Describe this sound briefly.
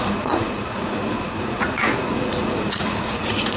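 Light clicks and taps of small objects being handled and set down on a hard table: a cut-off plastic bottle neck with its cap, a disposable lighter and matches. About six sharp taps come at uneven intervals over a faint steady background.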